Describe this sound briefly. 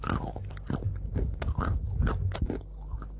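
Bites and crunching chews of a chunk of white edible chalk coated in cocoa sauce, picked up close by a clip-on microphone.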